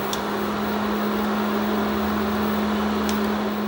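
Steady hum with an even fan-like hiss from a switched-on glass-top electric cooktop running at low heat. Two faint ticks, one near the start and one near the end.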